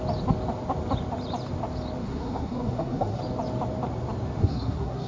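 Chickens clucking in a quick run of short, evenly repeated clucks that stops about three and a half seconds in, with faint high chirps of small birds around it.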